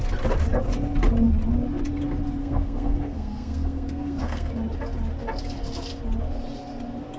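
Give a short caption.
Komatsu 931.1 harvester's diesel engine and hydraulics running, heard from inside the cab. The pitch rises and falls as the crane and harvester head work, with repeated knocks and cracks as the head grips and feeds a tree and strips its branches.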